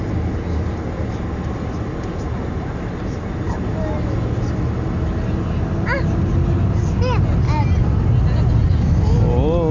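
Jet airliner engine and cabin noise heard from inside the cabin, a steady low rumble that grows gradually louder. A small child makes a few brief, high, wordless vocal sounds over it in the second half.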